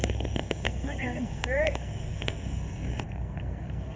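A camcorder zoom motor whirs with a run of small clicks and stops abruptly about three seconds in. Two short rising calls sound about one and two seconds in, over a steady low rumble.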